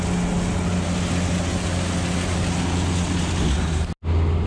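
Sherp amphibious ATV's diesel engine running steadily as the vehicle crosses a pond on its tyres, with a wash of churned water. The sound drops out for an instant about four seconds in, then the engine drone resumes.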